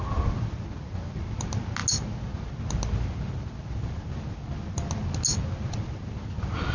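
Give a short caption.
Computer mouse button clicks.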